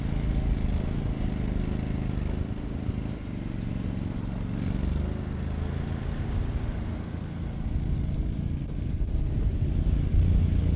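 Argo amphibious ATV's engine running steadily as it drives over rough ground, the engine note shifting a few times and getting louder in the last couple of seconds.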